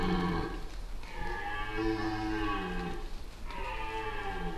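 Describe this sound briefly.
Red deer stag roaring in the rut: three long, drawn-out roars.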